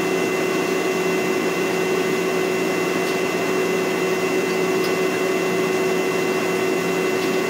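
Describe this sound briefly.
Steady faint electrical hum with a thin high whine and hiss, unchanging throughout, broken only by a couple of very faint ticks.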